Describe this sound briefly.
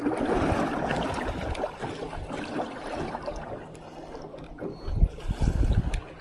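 Choppy river water slapping and trickling against a small fishing boat's hull.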